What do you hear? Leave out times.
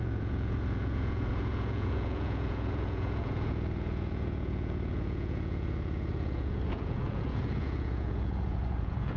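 2015 Indian Roadmaster's Thunder Stroke 111 air-cooled V-twin running on the move.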